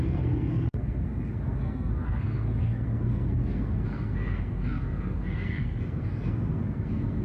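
Blue-and-yellow macaws giving a string of short, harsh calls for a few seconds, over a low steady rumble.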